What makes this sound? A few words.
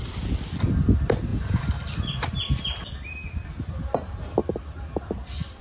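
pouring water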